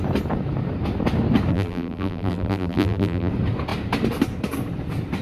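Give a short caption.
Railway passenger coach running along the line, heard at an open window: a steady rumble with the wheels clicking over the rail joints.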